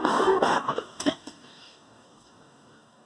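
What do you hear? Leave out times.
Handling noise from the hand-held recording device.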